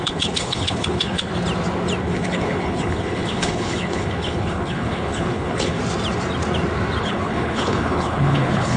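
Baby birds cheeping in the nest: a quick burst of about ten sharp, loud chirps in the first second and a half, then a string of short, soft, falling peeps, two or three a second.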